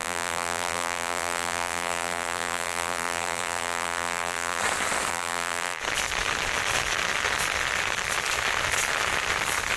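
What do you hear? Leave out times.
Steady rain falling on leaves and grass, an even hiss with single drops ticking now and then.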